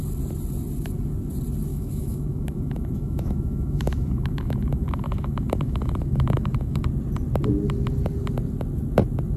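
Old tram running on its rails, heard from on board: a steady low rumble and hum with many sharp clicks and rattles from the wheels and car body, growing busier about halfway through.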